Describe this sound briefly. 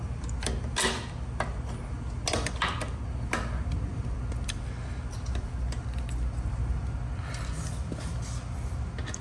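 Metal hand tools clicking and scraping on a motorcycle's rear axle nut while a cotter pin is worked out of it. The clicks are sharp and scattered.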